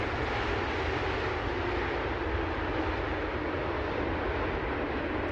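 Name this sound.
jet airliner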